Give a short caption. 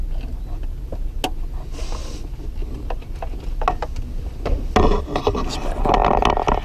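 Plastic wiring-harness connectors clicking and wires rustling as they are handled and plugged together, in scattered sharp clicks.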